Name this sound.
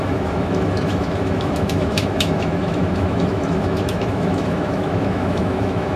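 water tap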